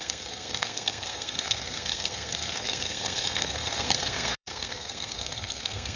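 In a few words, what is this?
frying meat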